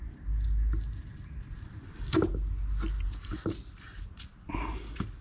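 Small clicks and rustling as copper winding wire is worked off a microwave turntable motor's plastic bobbin by hand, with one sharp click about two seconds in and lighter ticks after it.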